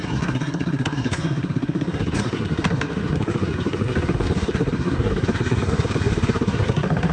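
Small minibike engines idling with a steady, pulsing putter. The engine note shifts about two seconds in and again about six and a half seconds in.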